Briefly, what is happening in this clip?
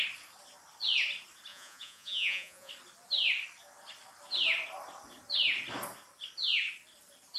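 A bird calling over and over.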